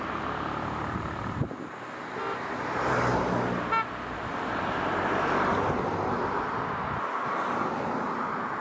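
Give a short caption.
Road traffic: cars and a bus going by one after another, their noise swelling and fading.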